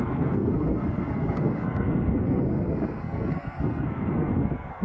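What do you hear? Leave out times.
Wind buffeting the microphone: a gusting, uneven rumble that comes and goes in short surges.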